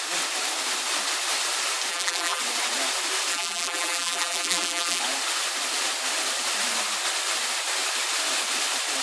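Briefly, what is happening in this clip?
Waterfall pouring through a hole in a rock overhang and splashing onto a shallow pool: a steady rushing hiss.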